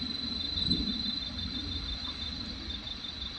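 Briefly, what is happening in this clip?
Crickets trilling at night: one high, continuous trill.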